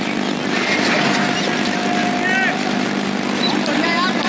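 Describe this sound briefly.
Outdoor ambience on a cricket field: scattered distant calls and chatter from the players over a steady low hum like far-off traffic.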